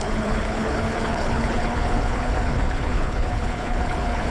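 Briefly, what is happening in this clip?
Riding an electric bike (Lyric Graffiti): a steady rush of wind on the microphone and tyres rolling on wet asphalt, with a faint, even motor whine underneath.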